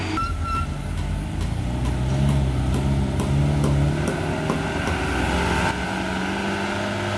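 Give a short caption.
Engines of trucks and buses labouring uphill past close by, one vehicle after another, each a heavy, steady engine note under load with its pitch rising and falling as it works up the slope. The sound changes abruptly several times where one vehicle gives way to the next.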